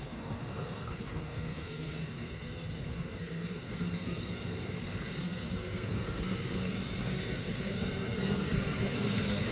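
Amtrak Northeast Regional passenger coaches rolling past: a steady rumble and rush of wheels on rail, getting a little louder near the end.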